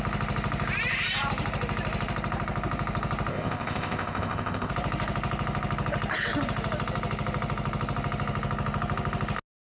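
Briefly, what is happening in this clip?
An engine running steadily with a fast, even pulse.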